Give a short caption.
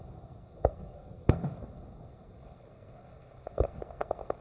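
Aerial firework shells bursting.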